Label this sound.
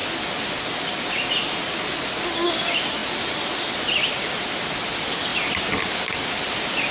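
forest ambience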